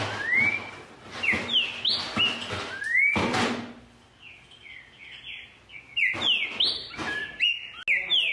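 Green-winged saltator (trinca-ferro) singing loud whistled phrases of short rising notes and upslurred whistles, in two bouts with a short pause near the middle.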